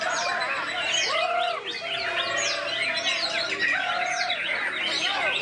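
Dense chorus of many caged songbirds, white-rumped shamas (murai batu) among them, singing at once: overlapping whistles and rapid up-and-down sweeps, with several low buzzy trills about a second long running underneath.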